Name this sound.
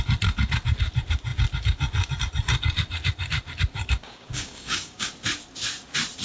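food preparation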